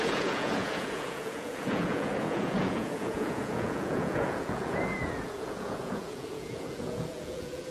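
Thunder crashes in suddenly, surges again about one and a half seconds in, then rolls away over a rain-like hiss and a steady low drone. A short high squeal rises and falls about four and a half seconds in.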